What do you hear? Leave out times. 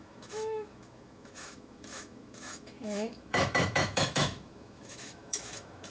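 Orange peel being grated with a handheld zester: quick rasping strokes.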